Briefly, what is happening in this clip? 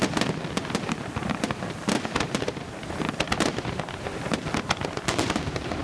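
Fireworks display: aerial shells and ground fountains going off in a rapid, unbroken barrage of bangs and crackle.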